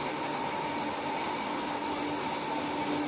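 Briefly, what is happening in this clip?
Foam-cutting machine running steadily with a loud, even whir as its blade slices through a polyurethane foam block.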